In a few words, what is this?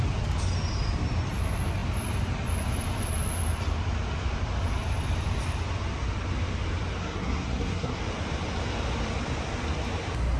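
vehicle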